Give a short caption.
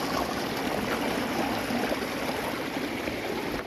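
Rushing stream.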